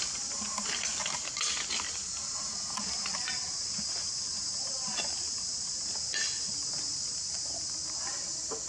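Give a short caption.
Steady high-pitched drone of insects.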